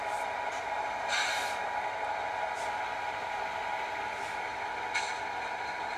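HO scale model diesel locomotive's sound decoder running a steady engine sound, with short bursts of air hiss a few times.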